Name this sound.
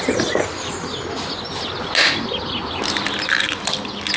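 ambience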